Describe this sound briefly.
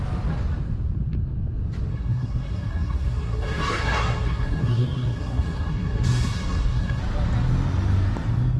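Outdoor street traffic ambience: a steady low rumble of passing vehicles.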